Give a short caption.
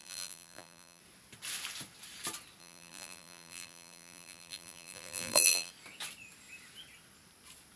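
Scattered knocks and clinks of metal cooking pots and utensils.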